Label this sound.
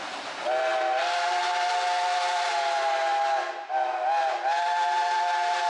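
steam whistle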